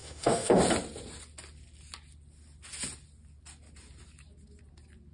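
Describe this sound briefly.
Unboxing a starter motor: a cardboard box being handled and opened, with tearing and crinkling packaging between a few sharp knocks. After a quiet stretch.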